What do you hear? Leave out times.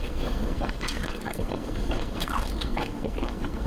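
Close-miked chewing and biting of a spicy chicken-feet dish, with many small irregular crunches and clicks throughout.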